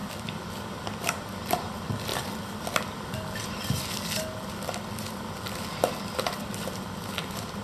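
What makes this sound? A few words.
slime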